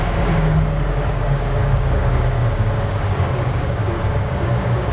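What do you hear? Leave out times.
Mazda RX-7 FD's rotary engine running at a steady speed on a chassis dyno.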